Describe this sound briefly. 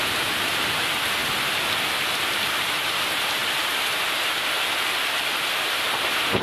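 Heavy rain pouring steadily in a thunderstorm.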